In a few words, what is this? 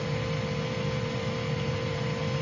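vacuum cleaner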